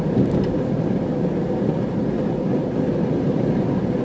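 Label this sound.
car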